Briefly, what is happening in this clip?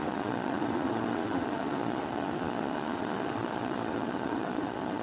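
Steady noise of a Volvo FM truck on the move, heard inside its cab: engine, tyre and wind noise blended into one even roar.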